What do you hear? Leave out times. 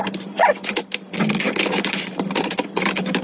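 Paper trimmer's scoring blade drawn along its rail, scoring fold lines into white cardstock, with the card sheet shifted and slid between strokes: repeated short scraping strokes and sharp clicks.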